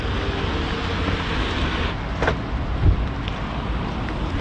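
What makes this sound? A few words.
sliding door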